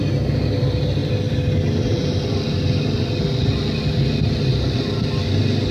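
Metal lathe running, turning a new tyre on a 7¼-inch gauge locomotive wheel: a steady mechanical hum of the motor and gearing. A sharp click near the end, after which the sound drops away briefly.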